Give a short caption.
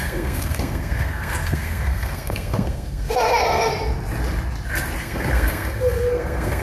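Children's voices talking indistinctly in bursts over a steady low rumble, with a few soft knocks.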